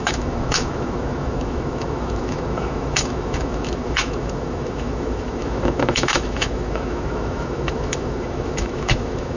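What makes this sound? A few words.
phone frame clips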